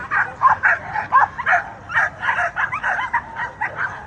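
Many American Pit Bull Terriers barking and yipping at once: a dense, overlapping run of short, high barks and yelps, several a second.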